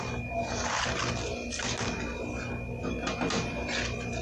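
Banana leaf crackling and rustling as it is passed over a gas burner flame to wilt it pliable, with sharp snaps about two seconds in and again near the end.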